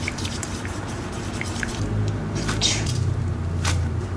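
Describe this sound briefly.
Chopsticks stirring a thick flour batter in a glass bowl, a soft squishing with light clicks against the glass.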